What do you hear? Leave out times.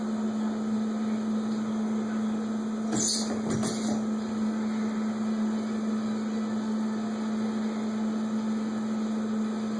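A steady low hum.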